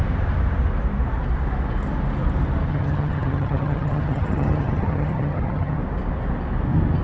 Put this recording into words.
playing the fence to local village sounds in Skoki